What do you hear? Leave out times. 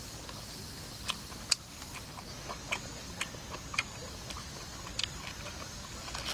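Close-up eating sounds of a person chewing and biting roasted chicken with the fingers: a steady stream of short, sharp, irregular wet clicks and smacks from the mouth and the crisp skin, over a steady high hiss.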